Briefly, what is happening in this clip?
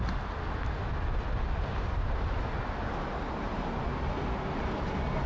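Road traffic beside a busy town street.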